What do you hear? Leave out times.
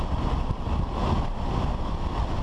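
BMW F10 5 Series driven hard on a race track, heard from inside the cabin: a loud, steady mix of engine, tyre and wind noise, mostly low rumble, with buffeting on the microphone.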